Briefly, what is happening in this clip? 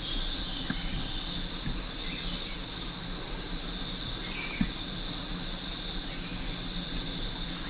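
Forest insects droning at one steady high pitch.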